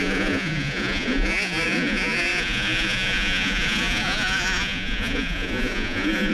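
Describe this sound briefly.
Suzuki RM-Z250 four-stroke single-cylinder motocross engine revving hard and falling back as the rider works the throttle and gears, its pitch repeatedly rising and falling.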